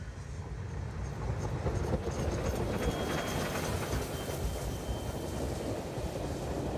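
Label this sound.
steam train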